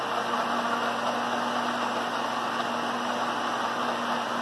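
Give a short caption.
Electric countertop blender running with raw yam, a whole lemon, fresh herbs and water in the jar.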